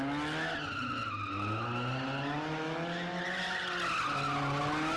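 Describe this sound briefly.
Swapped-engine Mazda Miata doing donuts.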